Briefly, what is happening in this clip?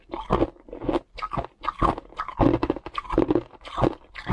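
Matcha-powdered ice crunching as it is bitten and chewed close to the microphone: a dense, continuous run of sharp cracks.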